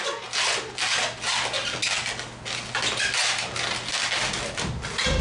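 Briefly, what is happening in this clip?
Latex modelling balloon being twisted and squeezed into a balloon animal: an irregular run of squeaks and rubbery creaks.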